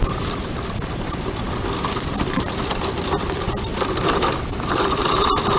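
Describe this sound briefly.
Forest bird chorus from the nest-camera microphone, sped up by the time-lapse into continuous high-pitched squeaky chirping, with scattered short clicks and knocks.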